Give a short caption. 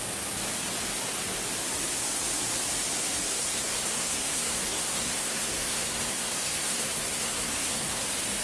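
Waterfall pouring over rock into a pool: a steady, loud rushing of falling water.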